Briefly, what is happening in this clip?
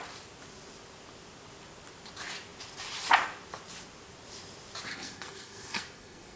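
Paper pages of a thick paperback book being turned by hand: a few brief swishes and rustles.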